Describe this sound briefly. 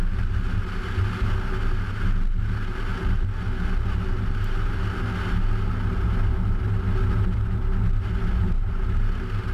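A car driven through an autocross course, heard from a camera on the outside of the passenger door.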